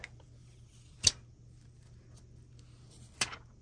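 Handling clicks from a plastic power-bank case in gloved hands: a faint click at the start, then two sharp clicks about two seconds apart.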